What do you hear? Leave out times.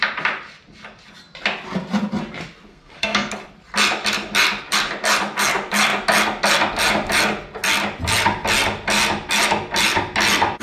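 Hand socket ratchet clicking as a bolt is wound in. A few scattered strokes come first.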